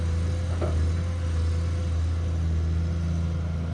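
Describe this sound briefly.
Komatsu PC210 crawler excavator's diesel engine running steadily under digging load, with a constant whine over the low engine drone.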